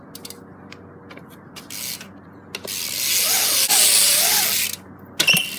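A BMX bike's tyres rolling across a concrete skate bowl, the noise swelling loud for about two seconds after a few faint clicks, then a sharp clack about five seconds in as the bike lands back on the deck.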